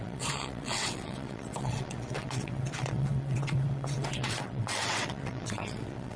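Close-up rustling, tapping and scraping of a handheld phone camera being moved and adjusted, with clothing brushing the microphone, over a steady low hum from the running car and its heater.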